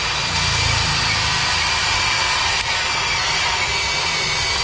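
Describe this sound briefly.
Toy RC excavator's small electric track motors whining steadily as it crawls, towing a line of toy trucks.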